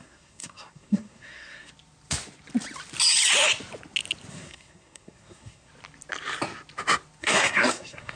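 A sharp slap about two seconds in, then stifled laughter from a group trying to stay silent, with a loud breathy burst a second later and scattered small clicks and shuffles.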